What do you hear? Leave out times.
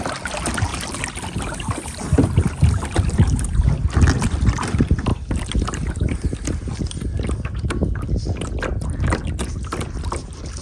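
Lake water sloshing and lapping against a small boat as it moves along, in irregular splashes.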